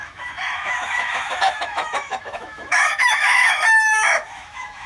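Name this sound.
rooster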